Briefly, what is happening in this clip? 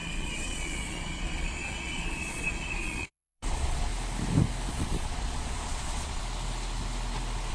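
Irish Rail 22000 Class InterCity diesel railcar pulling into the platform.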